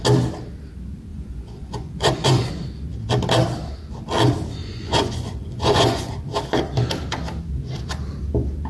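Wood chisel pushed by hand, paring and scraping out the waste between the drilled holes of a euro cylinder keyhole in a timber door. It makes about a dozen short, irregular scraping strokes.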